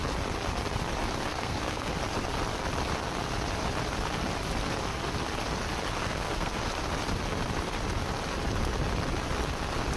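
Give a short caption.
Heavy rain falling steadily on foliage and a concrete path, an even hiss throughout.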